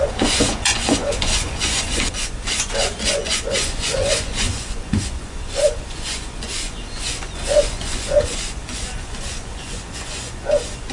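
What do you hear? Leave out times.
A small paintbrush scraping back and forth across the wooden floor of an old radio cabinet in many quick, repeated strokes.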